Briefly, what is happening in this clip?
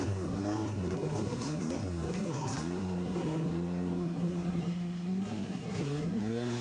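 A rally car's engine revved hard at a standstill: a run of quick throttle blips, a climb.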